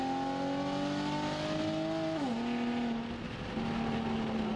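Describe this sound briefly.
Nissan 370Z's VQ37 V6 through a Tomei aftermarket exhaust, heard from inside the cabin.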